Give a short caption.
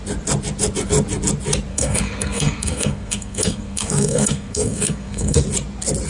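A hand file worked in short strokes across a small steel filing guide clamped in a bench vise.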